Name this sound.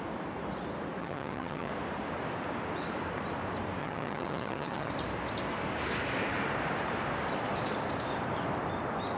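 animal calls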